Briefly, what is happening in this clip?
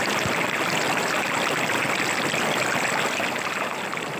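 Rocky river rushing and splashing over stones and small rapids in a steady rush of water.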